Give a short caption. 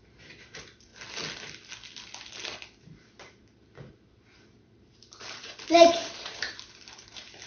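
A small plastic bag of candy decorations crinkling on and off as it is handled, between three short bursts of a child's voice.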